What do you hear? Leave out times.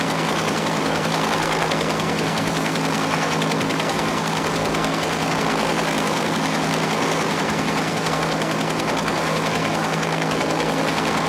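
Jet aircraft engines running steadily and loudly: an even rushing noise with a steady low hum under it.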